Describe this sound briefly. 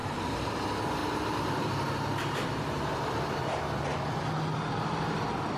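Diesel engine of a fire department water tender running as the truck pulls away, its engine note climbing gently.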